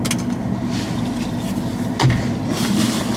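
Steady low hum of a car idling, heard from inside the cabin, with one sharp click about two seconds in.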